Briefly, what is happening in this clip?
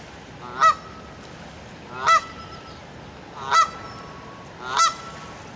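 A goose honking over and over.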